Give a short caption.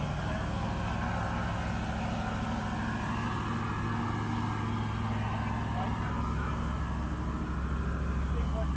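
An old hearse's engine idling steadily.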